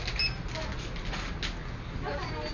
Ln., Zhulin Rd., Yonghe Dist., New Taipei City - Checkout
Checkout, Sony PCM D50 + Soundman OKM II
29 September, ~13:00